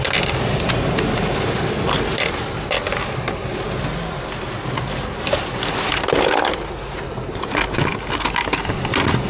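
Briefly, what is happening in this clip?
Irregular clicks, knocks and clatter of objects being handled and set down, with louder knocks now and then.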